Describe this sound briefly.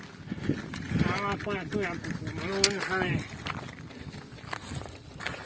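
Indistinct voices talking in the background, with a few short clicks and knocks.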